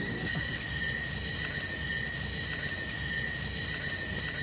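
Night insect chorus, crickets or similar, a steady high-pitched shrill of several unbroken tones, faint under a low background hum.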